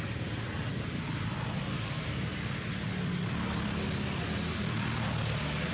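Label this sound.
engine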